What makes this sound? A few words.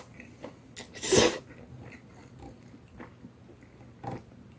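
eating noodles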